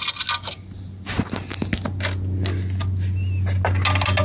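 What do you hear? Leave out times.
Steel spring washers and nuts clinking together as they are handled and fitted onto a gate motor's mounting bolts, in a string of irregular sharp clicks.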